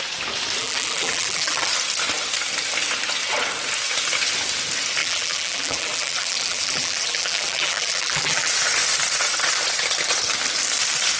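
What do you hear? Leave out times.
Sea bass fillets frying in butter and oil in a hot pan.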